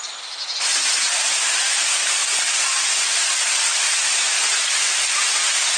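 Steady rushing hiss of running water, starting abruptly about half a second in and cutting off shortly before the end, with a single sharp click just before it starts.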